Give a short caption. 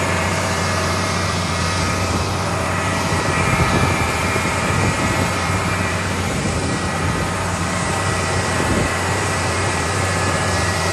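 Diesel engine of a Daewoo Solar 130W-V wheeled excavator running steadily while the machine works.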